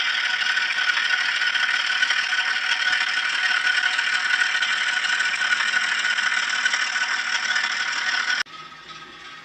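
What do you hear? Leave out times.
Hornby HM7000 decoder playing a recorded Class 08 diesel shunter engine through a small model locomotive speaker, a rattly, clattery engine note with no deep bass.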